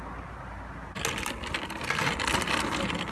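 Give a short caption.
Razor kick scooter rolling over rough asphalt: a steady low rumble.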